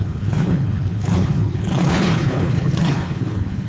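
Pit bike engine running and revved in several short blips, the loudest about two seconds in, during a burnout attempt.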